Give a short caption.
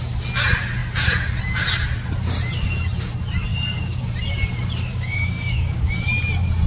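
Bald eagles calling at the nest: a few short, high whistled notes.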